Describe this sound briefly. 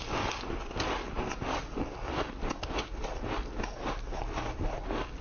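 Biting into and chewing a frosty block of ice: a continuous run of crisp crunches.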